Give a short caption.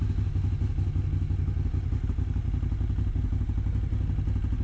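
Ducati motorcycle engine running at idle.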